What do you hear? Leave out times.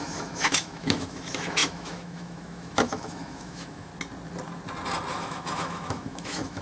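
Craft knife blade cutting and scraping through small paper pieces on a cutting mat.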